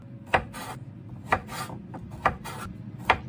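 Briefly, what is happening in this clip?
Knife chopping garlic cloves on a wooden cutting board: three runs of sharp knocks, the last run faster, over a steady low hum.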